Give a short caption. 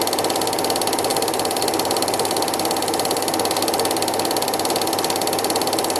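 Home-movie film projector running: a steady mechanical whirr and clatter of the film transport, unchanging throughout.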